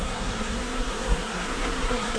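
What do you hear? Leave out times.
Honeybees buzzing steadily, the massed hum of a colony in an opened hive.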